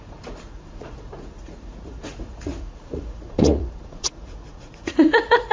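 A plastic basin tipping over onto a wooden floor with a single thud about three and a half seconds in, followed by a light click. Near the end comes a quick run of short, loud vocal sounds, the loudest thing heard.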